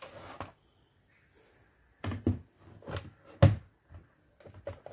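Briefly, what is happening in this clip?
Plastic case of an Acer Aspire 5349 laptop being handled: an irregular string of knocks and clicks as it is turned over and its battery is unlatched and pulled out.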